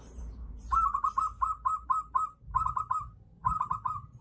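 Caged zebra dove (perkutut) cooing in the rolling 'kerot' style: three quick runs of short, clipped coo notes, the first of about eight notes starting about a second in, then two shorter runs of about four.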